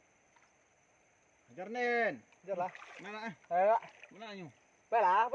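A man's voice calling out loudly several times, starting about one and a half seconds in, over faint steady background noise.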